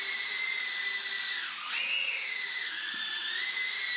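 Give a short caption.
Flywoo CineRace20 two-inch cinewhoop FPV drone flying indoors, its tiny motors and ducted propellers making a steady high-pitched whine.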